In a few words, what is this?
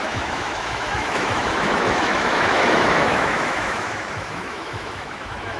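ocean waves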